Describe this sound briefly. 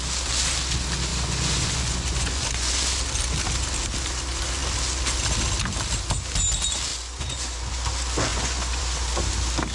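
Dry leaf litter and twigs crunching and snapping, with many sharp cracks, over a steady low hum.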